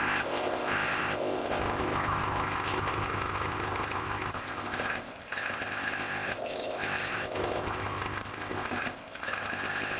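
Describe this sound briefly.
Steady engine-like running noise with a repeating pulse.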